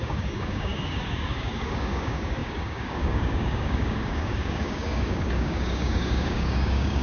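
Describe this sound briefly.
City road traffic: cars passing one after another over a steady low rumble, swelling as each vehicle goes by.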